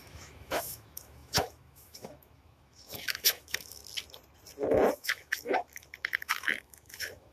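Old black plastic stripe decal crackling and tearing as fingernails pick and peel it off a car's painted hood, in irregular clicks and short runs of rapid crackles, with a couple of louder tearing bursts. The brittle stripe comes away in small pieces and is hard to remove.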